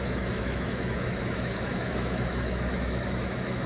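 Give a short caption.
Electric arc welding a girth seam on a large steel pipe: the electrode arc sizzles and crackles steadily without a break.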